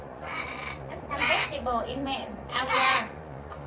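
Pet parrot squawking: two loud, harsh calls about a second and a half apart, among softer chatter.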